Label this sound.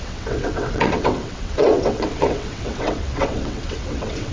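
metal parts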